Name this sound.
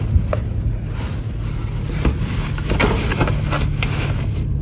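plastic packaging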